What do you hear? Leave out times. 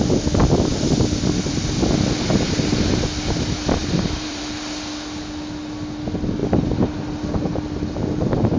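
Woodchips pouring out of the open bottom doors of a crane-hung hopper bucket onto a pile.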